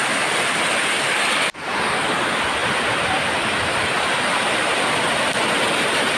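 Ocean surf: waves breaking and washing up over the shallows, a steady rushing noise with a momentary break about one and a half seconds in.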